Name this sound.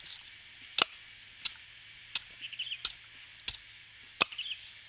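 knife chopping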